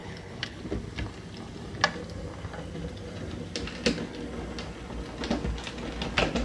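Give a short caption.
Kit-built DJH WD model locomotive in EM gauge running on its first test run: a faint motor hum with irregular light clicks from its wheels on the track and pointwork, a few of them sharper.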